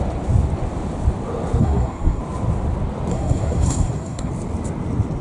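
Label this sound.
footsteps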